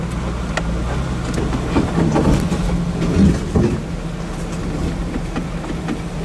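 Jeep engine running at crawling speed on a rocky trail, with scattered knocks and clunks as the vehicle goes over rocks. The loudest clunk comes about three and a half seconds in.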